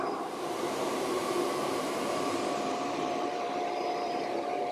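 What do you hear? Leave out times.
Ultenic T10 Elite's self-emptying dock sucking the dust out of the robot vacuum's bin: a loud suction noise with a steady whistle.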